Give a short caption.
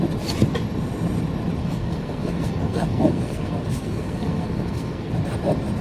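Fine nib of a Namiki Nippon Art fountain pen scratching faintly across Rhodia paper while writing in cursive, with a few sharper ticks as strokes begin and end.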